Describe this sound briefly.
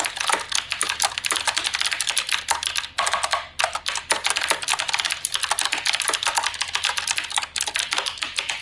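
Rapid, continuous typing on a Qwerkywriter typewriter-style mechanical keyboard with round keycaps.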